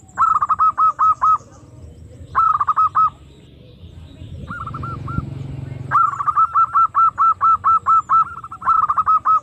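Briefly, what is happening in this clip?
Female zebra dove (perkutut) calling, the kind of call used to lure wild doves.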